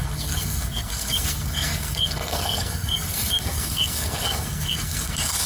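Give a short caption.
Dogs sniffing and pushing through tall grass.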